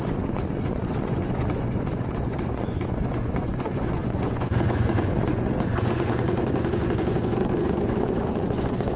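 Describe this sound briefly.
Old motorcycle with a sidecar, its engine running throughout.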